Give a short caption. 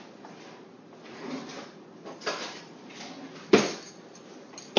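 Kitchen clatter: a few separate knocks and clinks of dishes and utensils being handled.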